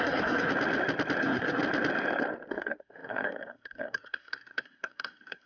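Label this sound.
paintball marker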